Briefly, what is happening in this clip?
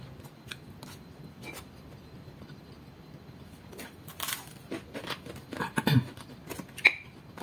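Metal spoon scooping rice from a paper food wrapping.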